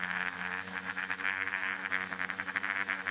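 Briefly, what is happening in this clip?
Tricopter's three electric motors and propellers, heard from the onboard camera, spinning up and running with a steady buzzing whine.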